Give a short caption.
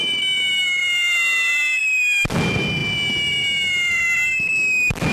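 Ground firework spraying sparks with a long whistle that slowly falls in pitch, broken by four loud bangs, the last coming just after the whistle stops.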